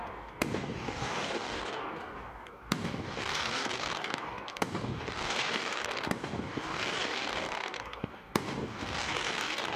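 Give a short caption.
A consumer firework cake firing shot after shot.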